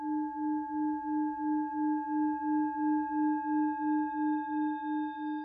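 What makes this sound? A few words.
singing bowl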